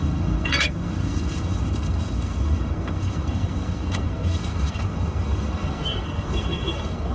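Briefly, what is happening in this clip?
Steady hum of street traffic, cars and motorbikes passing.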